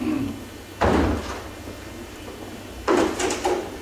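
A door shutting with a single sharp thump about a second in, followed near the end by a short run of clicks and knocks.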